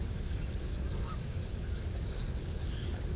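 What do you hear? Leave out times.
Wild birds calling by the water.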